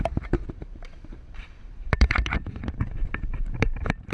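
Irregular close clicks, knocks and rubbing from a handheld camera being carried and repositioned.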